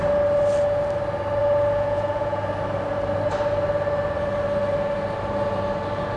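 Crematorium coffin lift raising a coffin on its rail platform, running as a steady mechanical hum with a high whine; it stops shortly before the end.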